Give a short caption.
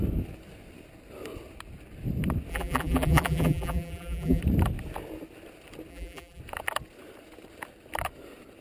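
Mountain bike riding a snowy, rocky trail, heard from a camera mounted on the bike: tyres rolling over snow and stones.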